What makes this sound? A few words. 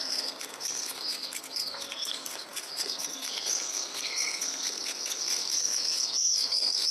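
songbird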